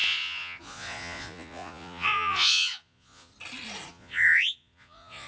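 African grey parrot calling in a string of squawks and whistles. The loudest is a short whistle that dips and rises again, near the end.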